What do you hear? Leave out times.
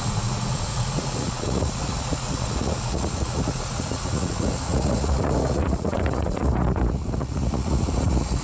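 Service truck's engine idling steadily.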